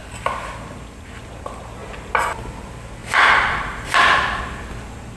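Kitchen knife cutting eggplant on a wooden cutting board: a few light taps, then two louder knocks a little under a second apart, each trailing off briefly.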